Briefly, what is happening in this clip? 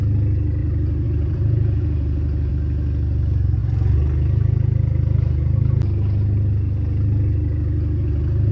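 A machine running steadily close to the microphone: a loud, even low hum that starts abruptly just before and keeps on without a break.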